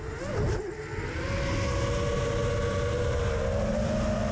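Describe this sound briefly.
Brushless motors and props of an FPV freestyle quadcopter (T-Motor F40 Pro III, 2400 kv) screaming, the pitch rising and falling with every change of throttle.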